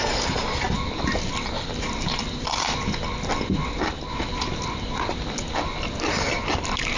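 Close-up eating sounds of rice and chicken curry eaten by hand: chewing and wet mouth smacks, with fingers mixing rice into the curry. Irregular soft clicks and smacks, the loudest about two and a half seconds in.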